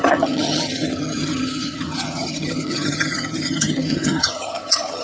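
Hand tapping a 10 × 1.5 thread with a plug tap turned in a tap wrench: a few sharp metal clicks and ticks as the tap is worked. A low steady hum in the background cuts off near the end.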